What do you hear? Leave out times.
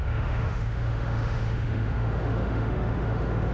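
Steady drone of a small aircraft's engine and propeller in flight, with wind rushing over the camera microphone. A thin steady whine runs above the low rumble.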